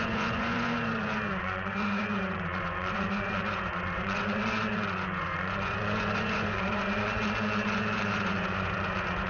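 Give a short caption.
Walkera QR X350 quadcopter's four motors and propellers buzzing, heard from on board.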